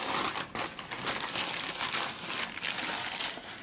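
Paper wrapping crinkling and rustling as it is handled and unfolded, a continuous irregular crackle.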